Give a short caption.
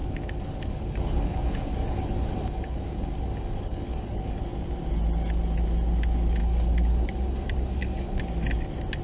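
Vehicle driving slowly on a gravel road, heard from inside the cab.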